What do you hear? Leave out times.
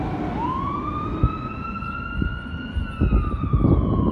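A fire engine's diesel engine rumbles as it pulls away.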